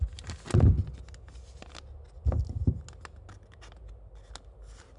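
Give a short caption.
Small packaging bags being handled and opened by hand: irregular crinkling, rustling and tearing of the packaging.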